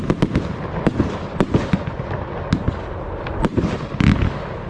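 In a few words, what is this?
fireworks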